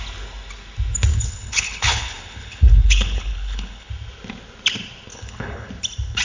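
A dancer's footfalls and landings on a stage floor: several heavy thuds, the loudest about three seconds in, with lighter sharp steps and scuffs between them.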